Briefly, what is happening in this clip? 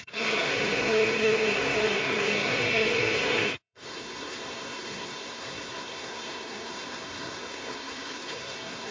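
Woodworking machines running in a series of short clips that cut abruptly from one to the next.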